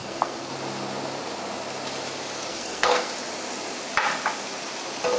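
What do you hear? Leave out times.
Diced onion and bell peppers sizzling steadily in butter in a frying pan, with a wooden spatula scraping and knocking against the pan several times as red pepper is tipped in and stirred.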